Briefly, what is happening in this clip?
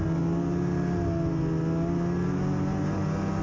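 Ski-Doo snowmobile's two-stroke engine running under way.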